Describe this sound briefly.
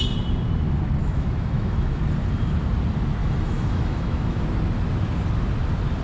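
Road traffic from cars and motorcycles passing, a steady low rumble throughout.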